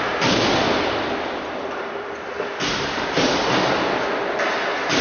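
Ice hockey rink ambience: a steady noisy rumble broken by several sudden hissing bursts that each fade over about a second, the first about half a second in.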